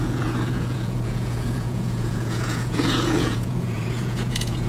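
Light handling of thin laser-cut wooden pieces on a wooden table, with a brief scrape of a piece sliding across the surface about three seconds in and a few small clicks near the end, over a steady low hum.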